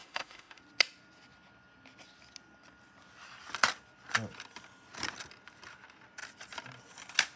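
Plastic DVD cases and discs being handled, making a scatter of sharp clicks and clacks. There are a couple at the start, a quiet stretch, then clusters in the second half.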